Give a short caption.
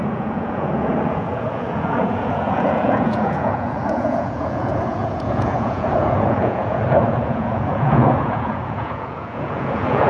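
Fixed-wing aircraft flying overhead.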